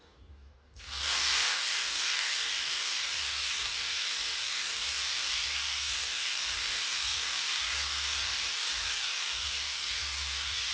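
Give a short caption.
Marinated whole tilapia laid into hot oil in a frying pan.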